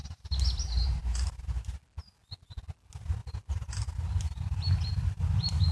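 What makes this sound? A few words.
songbird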